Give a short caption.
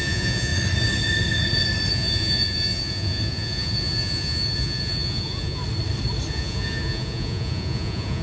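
Norfolk Southern freight train rolling around a tight curve, its car wheels squealing against the rail in several steady high tones.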